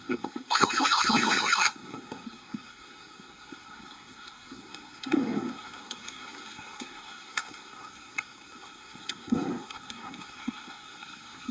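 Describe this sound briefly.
Underwater sound of a pool during an underwater hockey game: muffled gurgling and bubbling with scattered low thuds from the players and sticks.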